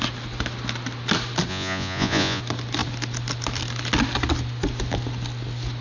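Cardboard shipping box being opened by hand: packing tape peeled off and the flaps pulled open, giving a run of sharp crackles and rips, loudest about four seconds in. Under it runs a steady low hum of shop fans and air-conditioning units.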